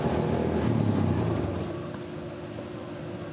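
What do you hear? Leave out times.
Hammer blows on a rusty hammer head clamped in a vise, knocking out its old handle: about a dozen sharp metallic strikes with a ringing tone, most of them in a quick run.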